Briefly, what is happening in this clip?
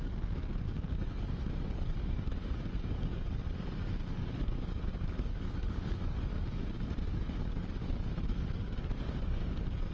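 Can-Am Spyder three-wheeled motorcycle cruising at a steady speed, its engine running evenly under a constant rush of wind and road noise.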